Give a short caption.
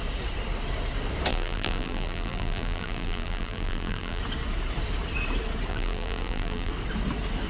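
Alishan Forest Railway narrow-gauge train, hauled by a DL-41 diesel locomotive, running along the track: a steady low rumble with irregular clicks and clacks of the wheels over the rails.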